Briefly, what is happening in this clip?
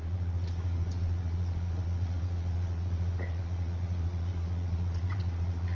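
Steady low machine hum, with a few faint clinks of plates and spoons scattered through it.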